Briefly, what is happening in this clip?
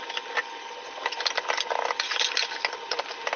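Scattered light clicks and taps of one-handed bar clamps being fitted and squeezed tight around a glued MDF speaker box, with some handling knocks on the wood.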